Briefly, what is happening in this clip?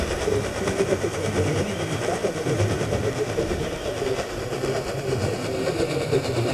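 GE Superadio AM receiver tuned to 1700 kHz, playing a weak long-distance station (KVNS, Brownsville, Texas): faint talk buried in steady static and hiss, with whistling tones that slide up and down.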